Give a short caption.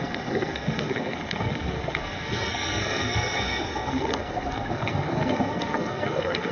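Scuba diver's regulator breathing heard underwater through a camera housing.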